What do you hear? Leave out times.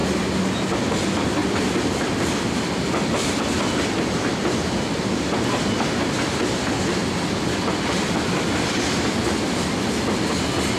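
Freight train of pressurized LPG tank cars rolling past: a steady rumble and clatter of steel wheels on the rails, with no letup.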